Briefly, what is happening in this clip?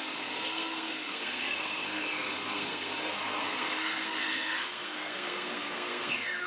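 Table saw ripping a length of plywood.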